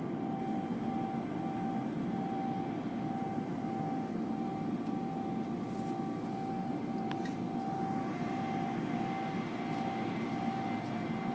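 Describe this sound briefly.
Airliner cabin noise during the taxi to take-off, heard from inside the cabin: a steady jet engine rumble with a steady whine over it.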